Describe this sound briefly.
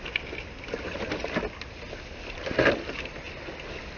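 Wet set net being hauled hand over hand out of shallow water into a plastic tub.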